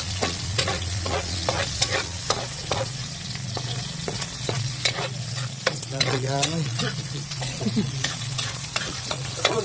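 Metal spatula repeatedly scraping and tapping a steel wok as chopped garlic and shallots fry in hot oil, over a steady sizzle.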